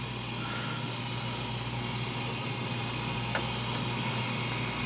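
Steady low electrical hum under a faint hiss, with one small click about three and a half seconds in.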